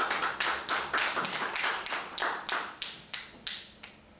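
Small audience applauding, with individual claps distinct, thinning out and stopping about four seconds in.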